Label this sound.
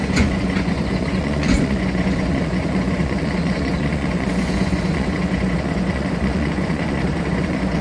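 level crossing bell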